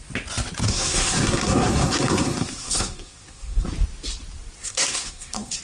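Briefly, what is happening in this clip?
Paper bag of Kingsford Original charcoal briquettes rustling and crinkling as it is handled and torn open at the top, in two long stretches, with scattered knocks and clicks between and after.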